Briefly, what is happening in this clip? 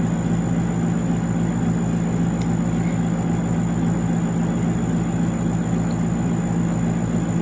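A steady low electrical or mechanical hum from a running appliance or machine, unchanging throughout.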